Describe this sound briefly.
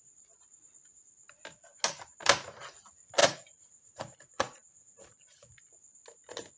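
Plastic clicks and knocks of a laptop's underside being reassembled.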